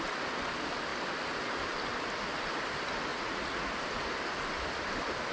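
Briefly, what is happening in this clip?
Flowing river water: a steady, even rush with no distinct events.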